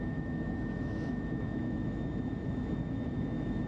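Cabin noise inside an Airbus A321 on descent: a steady, deep rumble of airflow and jet engines, with a thin, constant high tone running over it.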